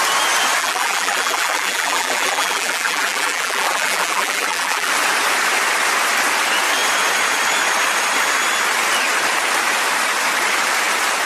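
Rain pattering steadily on a surface close to the microphone, an even dense hiss with no engine running. Two faint high whistling tones come and go, one early and one from about seven to nine seconds in.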